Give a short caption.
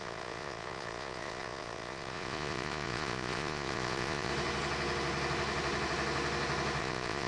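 Diesel engine of a multi-axle mobile truck crane running steadily as the crane drives slowly.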